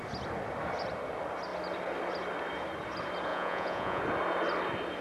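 Distant engine noise of something passing, a broad steady rush that swells to its loudest about four to five seconds in and then eases off.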